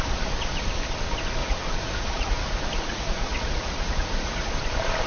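Forest pond ambience: a steady low wash of outdoor noise with faint scattered ticks, like drips on water, and a brief high bird note about one and a half seconds in.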